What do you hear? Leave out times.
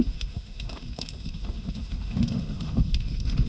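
Water noise picked up by an underwater action camera on a diver: a low rumble with scattered clicks.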